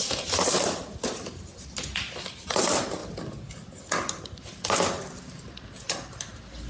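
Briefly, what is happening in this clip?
Metal tape measure being pulled out and laid across cardboard: scattered sharp clicks and scrapes.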